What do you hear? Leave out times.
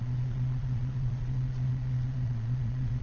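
A steady low hum with a faint hiss, unbroken, the background noise of the narration recording; no voice.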